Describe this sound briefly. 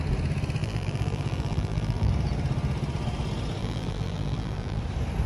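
City street traffic.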